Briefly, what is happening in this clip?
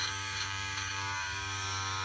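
Manscaped Lawn Mower 3.0 electric trimmer running with a steady motor buzz as its blade cuts through beard stubble on the neck.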